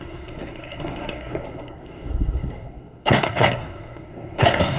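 Airsoft guns firing at close range: two sharp cracks about a third of a second apart a little past three seconds in, then a quicker run of cracks near the end.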